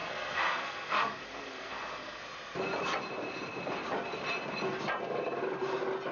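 Steam locomotive 520 moving slowly at close range, with two sharp bursts in the first second or so. About three seconds in, the sound changes abruptly to a close, steady metallic running sound of its wheels and motion, carrying a faint high whine.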